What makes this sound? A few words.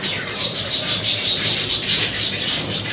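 birds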